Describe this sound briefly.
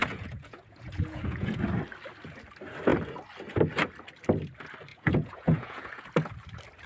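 Irregular knocks and thumps of hatch covers being set down and fitted over the fish hold on a small fishing boat's deck, over a steady background of wind and water.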